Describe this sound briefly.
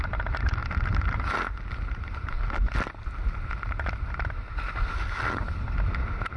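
Wind buffeting a camera microphone and water rushing past a Hobie 16 catamaran's hulls as it sails fast, with a steady high-pitched whine running through.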